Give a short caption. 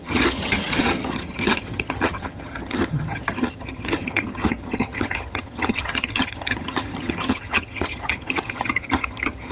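Close-miked biting and chewing of crispy breaded chicken schnitzel: steady wet chewing with crunchy crackles.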